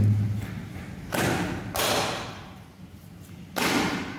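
Tarot cards snapping as a deck is shuffled by hand: four sharp card slaps in two pairs, about one and a half seconds in and again near the end, each trailing off in a long echo.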